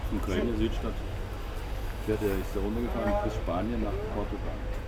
neighbourhood café, south cologne, may 30, 2008. - project: "hasenbrot - a private sound diary"